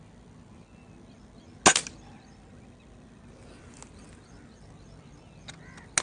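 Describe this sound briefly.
Break-barrel spring-piston air rifle (LB-600) firing pellets.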